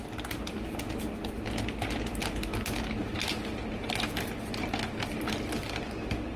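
Silicone spatula scraping marinade out of a glass bowl into a plastic zip-top bag: a run of faint, irregular clicks and scrapes.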